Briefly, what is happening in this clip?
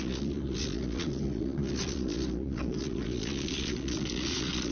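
Soft crinkling, crackling and squishing of a plastic piping bag being squeezed as whipped body butter is piped into clear plastic jars.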